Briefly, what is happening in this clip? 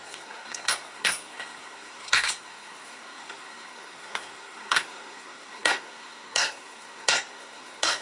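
Hand hammer striking red-hot jackhammer-bit steel on an anvil.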